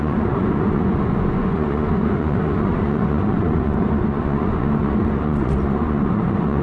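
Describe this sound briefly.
In-cabin sound of a Subaru BRZ's 2.0-litre flat-four boxer engine and tyres while driving, a steady drone with the engine still warming up from a cold start.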